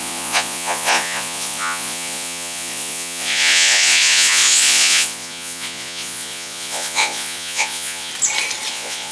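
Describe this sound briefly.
Rice frying in a wok.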